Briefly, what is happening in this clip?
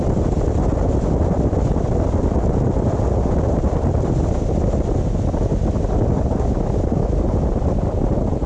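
Steady road and wind noise of a car driving: an even, low rumble with wind on the microphone.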